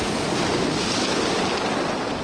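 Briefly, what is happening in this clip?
Large hurricane swell breaking against a concrete seawall and its rocky shore. The surf comes in surges.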